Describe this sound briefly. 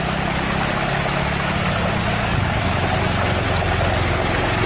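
Steady rushing of water swirling down a large whirlpool vortex.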